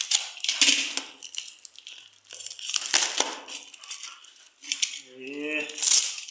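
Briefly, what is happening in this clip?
Plastic stretch wrap and a cardboard package being slit with a utility knife and torn open by hand: crinkling and ripping in short, irregular bursts.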